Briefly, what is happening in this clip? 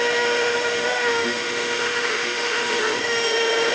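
Milling machine running.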